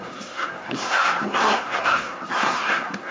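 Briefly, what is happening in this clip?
A German Shepherd and a Siberian Husky panting in irregular bursts as they play-wrestle.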